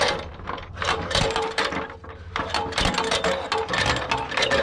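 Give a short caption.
Fibreglass extension ladder being lowered: the fly section slides down its rope and pulley, its rung locks clattering over the rungs in a dense run of clicks and rattles.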